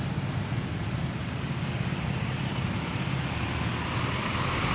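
Diesel engine of a Hino 500 truck idling close by, a steady low hum over the noise of stopped traffic, getting a little louder near the end.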